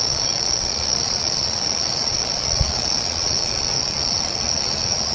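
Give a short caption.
Evening chorus of crickets: a steady, unbroken high chirring.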